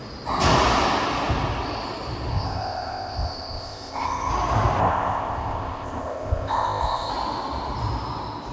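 Racquetball shots echoing in an enclosed court: three sudden loud bursts, each ringing on for about two seconds.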